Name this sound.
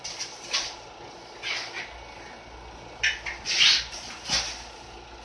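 foam boards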